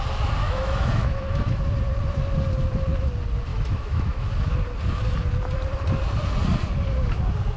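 Sur-Ron electric dirt bike riding along a dirt trail: a steady motor and drivetrain whine at a middle pitch that drifts up and down with speed, over a heavy low rumble with a few small knocks.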